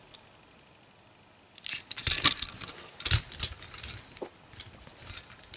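Small 1:64 die-cast metal toy cars being set down and moved on a tabletop: a run of light clicks, taps and rattles starting about one and a half seconds in, after near silence.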